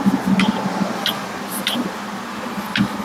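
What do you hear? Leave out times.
Someone eating thick soup: a spoon clicks and scrapes against the bowl half a dozen times at uneven intervals, with soft slurping and chewing in between.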